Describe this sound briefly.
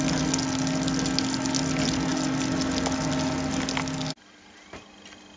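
Windscreen washer fluid spurting and splashing from the rear washer jet's open feed with the nozzle removed, over a steady hum, while the washer feed is tested without the nozzle.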